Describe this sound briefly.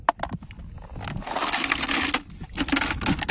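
Sharp scattered clicks and rustling as a plastic lid heaped with gathered sea snails is handled, the shells knocking against the plastic.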